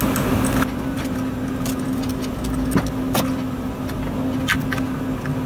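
A handful of short, sharp clicks and taps, spread out and faint, from handling a soldering iron and wires inside a wah pedal's plastic enclosure, over a steady low hum.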